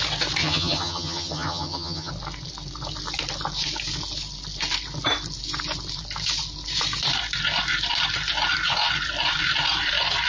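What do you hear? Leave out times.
Stainless saucepan of broth boiling on an electric stove, bubbling and popping.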